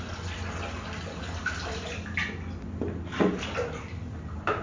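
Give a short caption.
Hands splashing and swishing water in a plastic basin, in irregular strokes, over a low steady hum.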